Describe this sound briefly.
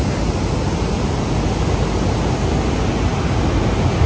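Waterfall.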